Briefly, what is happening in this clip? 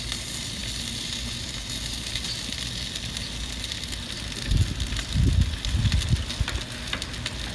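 Meat sizzling on a hot grill, a steady hiss, with dull knocks from the tongs handling it.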